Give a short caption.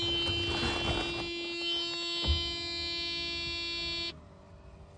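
Mercedes-Benz W124 electric window motor driving the door glass on its freshly greased regulator.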